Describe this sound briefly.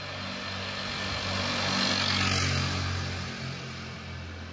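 A motor vehicle drives past.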